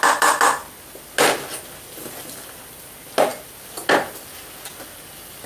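Wooden spoon knocking against a stainless steel pot while stirring pan-fried cabbage: a quick run of four knocks, then single knocks at about one, three and four seconds in.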